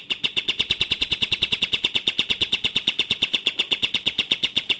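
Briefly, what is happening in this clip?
Bird-training recording of kapas tembak (olive-winged bulbul) and cililin (crested jay) calls.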